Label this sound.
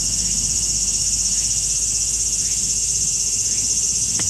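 insects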